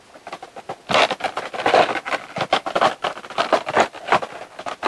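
A cardboard Funko Pop box being handled and opened: a run of irregular taps, scrapes and rustles starting about a second in.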